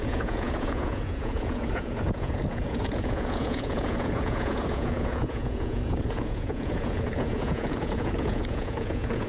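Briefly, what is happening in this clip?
Mountain bike descending a dusty trail at speed, heard from a camera on the rider: steady wind rumble on the microphone with tyre noise and the clatter of the bike over rough ground.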